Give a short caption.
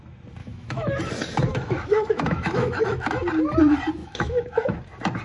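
Young women laughing and giggling.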